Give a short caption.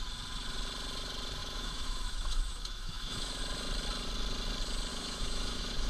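Bajaj Pulsar RS200's single-cylinder engine running as the motorcycle rides over a rough stony track, with a steady low rumble of road and wind noise.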